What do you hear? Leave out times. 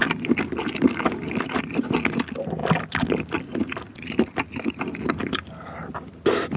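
Close-miked chewing of spicy Korean fish cake (eomuk) in sauce: soft, wet mouth sounds with many small irregular clicks and smacks.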